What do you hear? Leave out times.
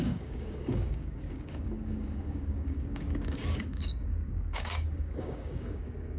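Phone handling noise and scattered knocks and clicks over a low steady hum.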